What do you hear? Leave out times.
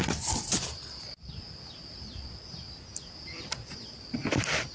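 Scattered metallic clicks and clinks of a spanner and torque wrench working the nut on an alternator's freewheel clutch pulley as it is tightened.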